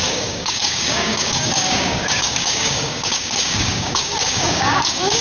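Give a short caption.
Long jump rope smacking the wooden gym floor on each turn, a sharp slap repeated in a steady rhythm, with faint voices under it.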